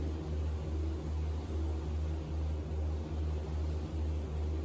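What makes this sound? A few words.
boat engine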